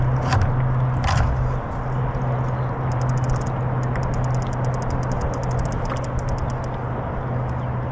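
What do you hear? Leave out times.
Sounds aboard a Hobie Lynx kayak under way on a lake.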